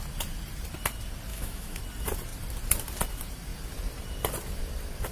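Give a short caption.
Wing blows of two spotted doves fighting.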